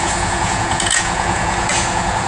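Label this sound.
brush cutter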